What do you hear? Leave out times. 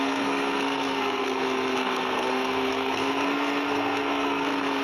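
Tandem paramotor trike's engine and propeller running steadily in flight, its pitch rising and falling a little.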